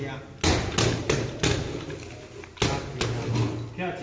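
A small wooden hand-held temple sedan chair knocking against a wooden table: sharp wooden knocks in irregular clusters, four in the first couple of seconds and two more near the end.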